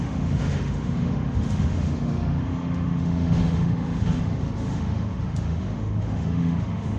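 Bus diesel engine running, heard from inside the passenger saloon as a steady low drone that shifts slightly in pitch. The engine has been upgraded, which the uploader says makes it sound like an older Euro 3 bus.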